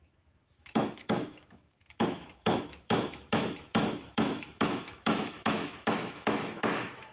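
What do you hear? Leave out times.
Hammer blows on the meranti-wood hull of a jukung canoe: a few separate knocks.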